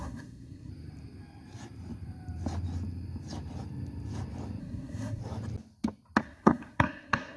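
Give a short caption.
Cleaver chopping pork fat on a round wooden chopping board. Softer, irregular cuts come first.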